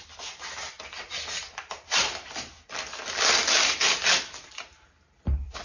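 Knife cutting open a cardboard parcel: a run of scraping, slicing strokes through tape and cardboard, loudest about three and a half seconds in, then a dull thump near the end.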